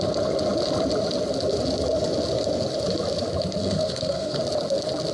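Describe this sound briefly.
Steady underwater rushing noise picked up by a diving camera on a coral reef, with scattered faint clicks through it.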